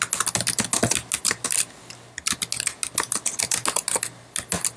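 Typing on a computer keyboard: quick runs of keystrokes with a short pause about two seconds in and a couple of harder key strikes near the end.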